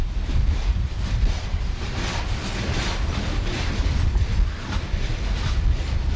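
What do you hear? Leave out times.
Freight train's covered hopper cars rolling past, steel wheels clattering over the rails in a steady stream of clicks over a low rumble.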